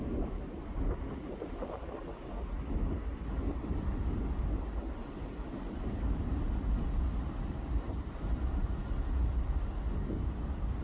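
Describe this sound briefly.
Wind buffeting the microphone on a ferry's open deck at sea: a loud, steady low rumble that flutters in strength.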